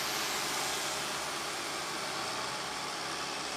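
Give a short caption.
Kubota tractor's diesel engine running steadily as it works a flooded rice paddy.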